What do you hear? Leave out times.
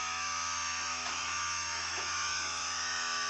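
Vibrating-toothbrush motor buzzing steadily in an aluminium foil tray boat, run off a 9-volt battery; the foil tray carries and adds to the buzz as the motor's vibration drives the boat around.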